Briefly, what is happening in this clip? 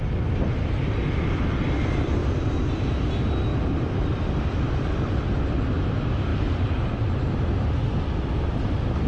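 Steady rumble of a moving vehicle, with noise of travel running unbroken throughout.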